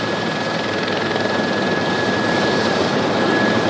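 Steady aircraft noise: an even whooshing haze with a faint constant high whine, slowly getting louder.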